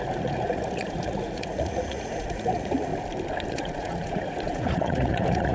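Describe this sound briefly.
Muffled underwater noise heard through a camera's waterproof housing.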